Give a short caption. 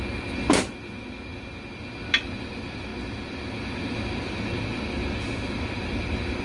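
Steady background hum with a few sharp metallic clicks and knocks.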